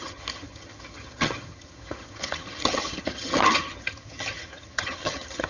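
Softbox fabric rustling with light clicks and taps as the support rods are flexed and their ends pushed into the corners, with one sharper knock about three and a half seconds in.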